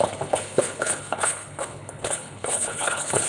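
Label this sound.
spoon stirring pot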